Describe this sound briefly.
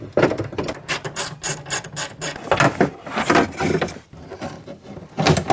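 Irregular metallic clanks, rattles and scrapes as the broken window regulator, its cable snapped, is worked out through the openings in a Chevy Silverado's door.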